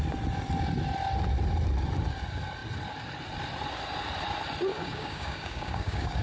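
Zipline trolley wheels running along the steel cable with a steady high whine, over a low, gusty rumble of wind on the microphone.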